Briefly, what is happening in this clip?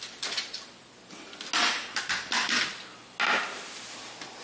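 Irregular clicks and clacks of a screwdriver and plastic and metal laptop parts being handled during disassembly.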